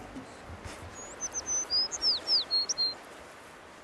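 A small songbird singing one quick phrase of high, short notes, several of them falling slurs, starting about a second in and lasting about two seconds.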